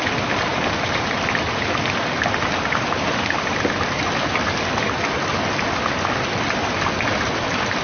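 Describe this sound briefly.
Steady rain falling on trees and garden foliage: a constant hiss strewn with many small drop ticks. The uploader takes it for the rain of an approaching typhoon.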